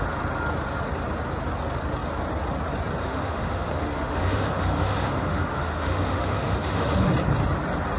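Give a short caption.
Case 580C loader backhoe's engine running at a steady speed.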